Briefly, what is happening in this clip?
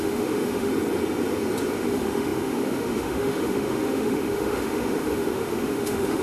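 A forge running with a steady rushing noise, the burner or blower heating the axe head for reforging, with a few faint clicks.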